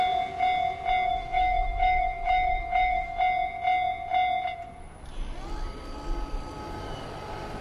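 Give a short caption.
Japanese level-crossing warning bell ringing in a fast, even repeating ding.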